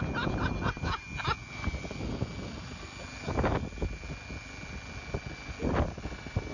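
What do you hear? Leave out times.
Leister Uniplan hot-air roofing welder running, its blower giving a steady high whine over rough, uneven rushing noise.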